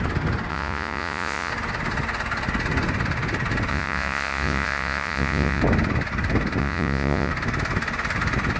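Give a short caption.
Tractor engine running steadily at low speed while it pulls a garlic planter, with irregular low thumps over it.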